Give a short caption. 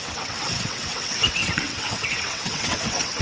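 Bhotiya dogs (Himalayan sheepdogs) play-fighting, with scattered short growls and scuffling that come in irregular bursts.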